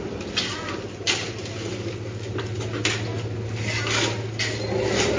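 Steel shovels scraping and scooping loose asphalt mix off a paved road, about eight sharp gritty metallic scrapes and clinks, over a steady low hum.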